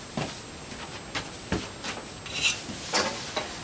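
Footsteps scuffing on a gritty concrete floor, then scattered knocks and scrapes as screed guide pipes are set in place on the floor, the sharpest knock about three seconds in.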